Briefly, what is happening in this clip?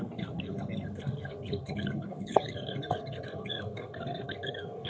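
A woman's speech played back in fast motion, sped up into rapid, high-pitched chattering with no words that can be made out, with a few sharp clicks scattered through it.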